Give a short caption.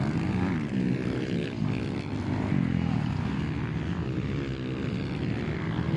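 Motocross dirt bike engines revving hard as several bikes pass and take a jump one after another, the engine pitch rising and falling as the riders work the throttle.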